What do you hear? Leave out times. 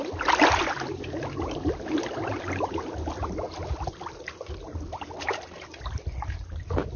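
Shallow muddy water sloshing and splashing irregularly as a person wades through it and works in it by hand, with some trickling.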